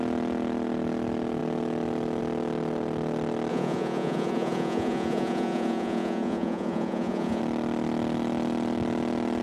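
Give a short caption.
Triumph Bonneville Scrambler 900's 900cc parallel-twin engine running through an aftermarket 'VW pipes' exhaust while riding.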